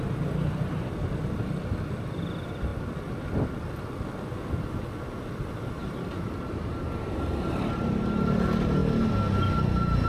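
Riding noise on a Suzuki Burgman Street 125 EX scooter at low speed: the scooter's small single-cylinder engine running under wind rumble on the microphone. Other motorbikes pass close by near the end and the noise grows louder.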